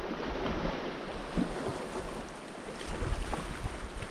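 Steady wind on the microphone over sea washing against a rocky shore, with a few faint small clicks.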